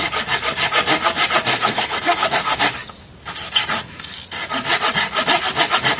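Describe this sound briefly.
Hand pruning saw cutting through a weathered wooden pole in quick back-and-forth strokes.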